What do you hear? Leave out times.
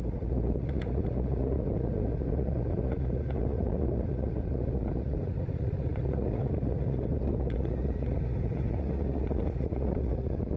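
Motorcycle engine running at a steady, light cruise of about 35 km/h, with road noise. The pitch and level stay even, with no revving.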